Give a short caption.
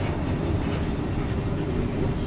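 Steady rushing and rumbling noise of storm wind and heavy seas heard on board a ship.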